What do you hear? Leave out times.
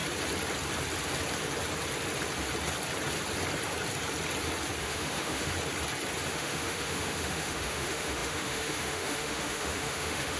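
Muddy pond water running steadily down a freshly dug drainage trench as the pond drains.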